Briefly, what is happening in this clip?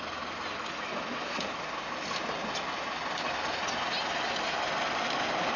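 Narrow-gauge train hauled by a small diesel locomotive, its engine and wheel-on-rail noise growing steadily louder.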